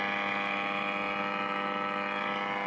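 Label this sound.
radio hum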